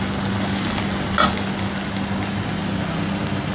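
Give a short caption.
Onions, green chillies and curry leaves sizzling in oil in an aluminium kadai while a steel spoon stirs in ginger-garlic paste and turmeric, the spoon clinking and scraping against the pan.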